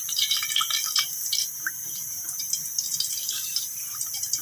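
Green cardamom pods and seeds frying in hot oil in a kadhai: a light sizzle with scattered small crackling pops, busiest in the first second or so and thinning out after.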